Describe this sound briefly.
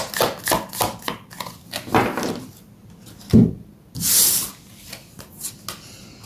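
A deck of tarot cards being shuffled by hand: quick runs of soft card flicks in two spells.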